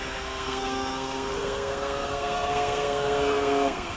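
Electric motor and propeller of a Durafly Tundra radio-controlled floatplane running in a climb just after taking off from water: a steady whine that grows slightly louder, its pitch sagging near the end.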